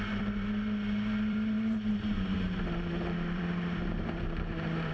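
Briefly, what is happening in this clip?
Engine of a Reynard Formula Ford 1600 racing car, a 1.6-litre Ford Kent four-cylinder, heard on board at racing speed. The revs climb steadily.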